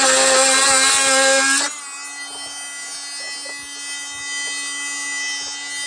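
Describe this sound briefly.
Oscillating multi-tool starting up and cutting freehand into the soft metal of a carpet kicker head.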